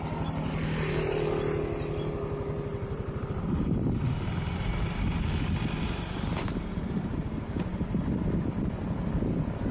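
Motorcycle engine running as the bike is ridden along a road, with a rougher, louder rumble setting in about three seconds in.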